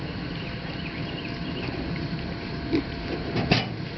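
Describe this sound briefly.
A pen of six-week-old piglets rooting and grunting.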